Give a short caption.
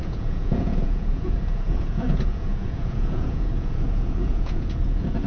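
A bus running over a rough, broken road, heard from inside the cabin: a steady low rumble with occasional knocks and rattles as it jolts over the ruts.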